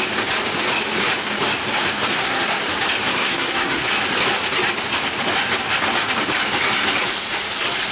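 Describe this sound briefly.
Container wagons of a binliner freight train rolling past, their wheels clicking steadily over the rail joints.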